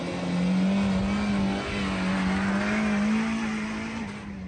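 Suzuki SJ-410 engine running hard under load as the wheels churn through a dirt rut. The engine note climbs slowly, then eases off near the end as the vehicle passes close by.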